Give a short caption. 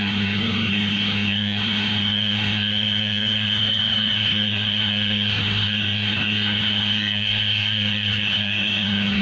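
Motorcycle engine running steadily under way, heard on board the bike over a haze of wind and road noise.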